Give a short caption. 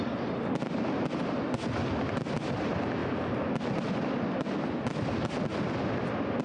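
Aerial firework shells bursting in rapid, unbroken succession, the bangs overlapping into a steady, loud barrage.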